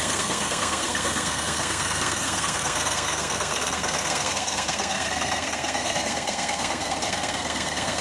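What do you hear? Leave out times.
FIAT 480 tractor's diesel engine running steadily under load as its front-mounted reaper cuts standing wheat.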